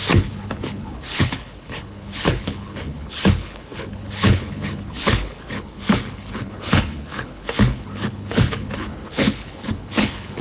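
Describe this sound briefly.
Iceberg slime being poked and pressed by hand.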